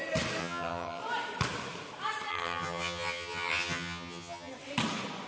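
A volleyball bounced on a concrete court floor about once a second, five thuds in all, over people's chatter and calls.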